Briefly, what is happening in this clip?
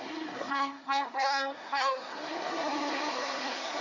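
A heavy lorry passing on a wet road.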